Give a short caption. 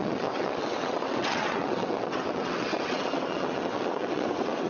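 Volvo EC480DL excavator's diesel engine and hydraulics running steadily under load as it swings a full bucket and empties soil and rocks into a dump truck's steel bed.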